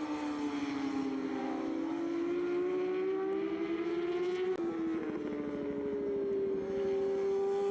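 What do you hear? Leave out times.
J-GP2 racing motorcycle engines at high revs through a long corner, more than one bike at once. The engine notes sink and climb again and cross each other, with sudden steps in pitch.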